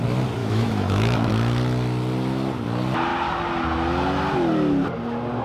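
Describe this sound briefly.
Engines revving hard with tyre squeal from drifting cars and a sport quad bike, in short clips cut one after another. The engine pitch climbs and falls with each rev, and the sound changes abruptly at each cut.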